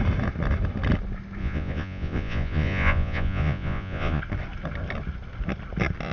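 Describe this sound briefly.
Wind buffeting the microphone: a low rushing noise that rises and falls in irregular gusts.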